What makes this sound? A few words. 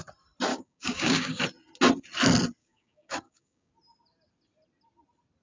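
rustling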